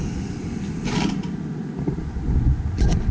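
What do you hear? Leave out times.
Handling noise.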